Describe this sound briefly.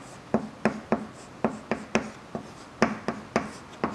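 Chalk writing on a blackboard.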